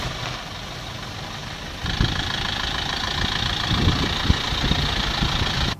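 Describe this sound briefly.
Traffic on a rain-wet street.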